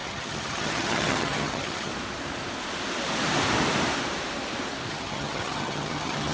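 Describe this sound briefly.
Small Black Sea waves washing in over shoreline rocks.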